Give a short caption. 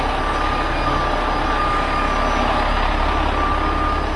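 Heavy rotator tow truck's diesel engine running steadily to power the crane lift, with a truck warning beeper sounding a steady, repeating beep.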